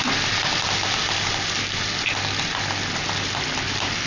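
Green-paste gravy with vegetable pieces sizzling in oil in a kadai, with a steady hiss and many small crackling pops. A steady low hum runs underneath.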